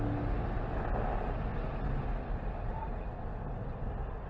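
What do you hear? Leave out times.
Chevrolet Corvette C7 Grand Sport's 6.2-litre V8 at full throttle on track, heard from the car itself.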